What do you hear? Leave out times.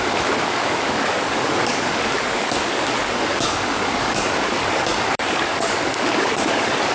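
Steady rushing of running water, like a stream.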